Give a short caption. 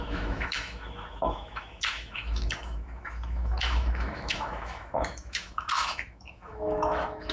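Close-miked eating: a man chewing rice and curry with wet mouth smacks and clicks, and the soft squish of fingers mixing rice on the plate, in irregular bursts.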